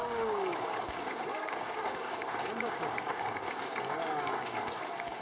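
Audience applauding, with voices calling out over the clapping; one call falls in pitch near the start.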